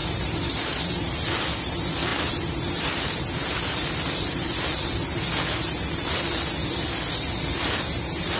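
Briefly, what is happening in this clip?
Compressed-air paint spray gun hissing steadily as blue basecoat is sprayed over a bumper spot repair, the hiss swelling and fading in even pulses as the gun moves over the panel.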